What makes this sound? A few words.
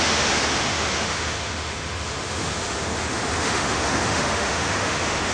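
ocean waves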